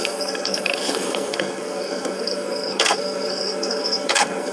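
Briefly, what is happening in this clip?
Night insect chorus of crickets: a steady high trill over a steady low hum.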